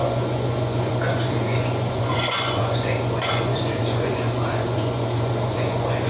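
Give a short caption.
Metal spoon scraping and clinking against an aluminium pot and plate as rice is served.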